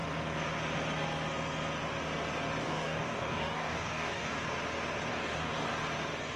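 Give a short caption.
Rice combine harvester's engine running steadily, a constant low drone heard from the operator's platform.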